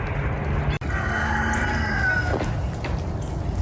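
A rooster crowing once, faintly, in one long call that starts a little after a second in and falls slightly at its end, over a low steady rumble.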